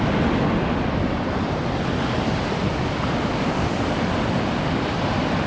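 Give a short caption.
Surf washing in and out over a sandy beach, a steady rush of breaking waves and foam, with wind buffeting the microphone.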